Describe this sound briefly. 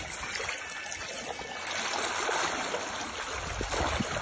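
Fast, shallow river current rushing and splashing around legs wading through it, with irregular low thumps.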